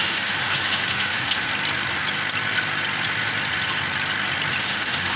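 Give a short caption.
Aquarium aeration: an air stone bubbling steadily under water, with the steady low hum of the electric air pump that feeds it.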